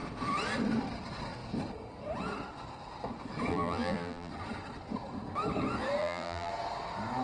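RC monster truck's motor whining in short rising glides of pitch as the throttle is punched, several times over, with a longer rise that holds steady about six seconds in.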